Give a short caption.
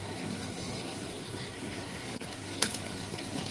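Seafood paella simmering faintly in its pan, a low steady bubbling hiss. A few short clicks stand out here and there, typical of shells being set into the rice.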